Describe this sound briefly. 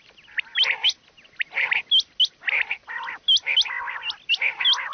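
Common quail calling: many short, sharp call notes follow one another in quick succession without a break.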